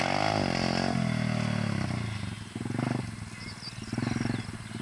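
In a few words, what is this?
motorcycle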